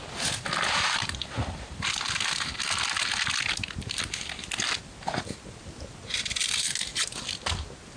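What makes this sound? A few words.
plastic bag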